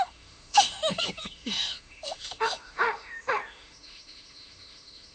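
Barking: a string of short woofs that rise and fall in pitch, with two breathy noisy bursts about a second in. Near the end, birds chirp in a quick run of high notes.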